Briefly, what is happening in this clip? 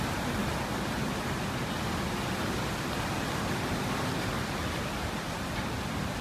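A steady, even hiss of background noise with nothing standing out from it.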